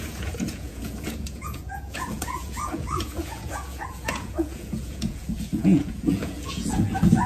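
Four-week-old Australian Labradoodle puppies whimpering in a run of short, high squeaks, with scattered clicks and rustling as they move over newspaper around a metal feeding dish. A few low, soft bumps near the end are the loudest sounds.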